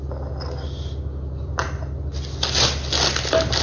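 Glass preserve jars being handled and set down on a hard tabletop: a sharp clack about two seconds in, then a run of rustling and small clicks as more jars are brought out.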